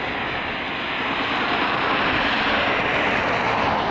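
Airbus A319-132's IAE V2500 turbofan engines at takeoff thrust as the jet lifts off and climbs out: a steady jet rumble that swells louder over about three seconds, then starts to fade near the end.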